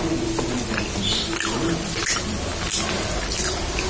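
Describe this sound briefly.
A person chewing a mouthful of puri with ragda, with several short, sharp mouth smacks.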